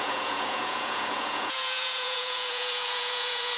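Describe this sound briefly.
Band saw running and cutting a small workpiece by hand along a paper pattern: a continuous blade-and-motor noise with steady whining tones. The sound changes abruptly several times as the cut shifts.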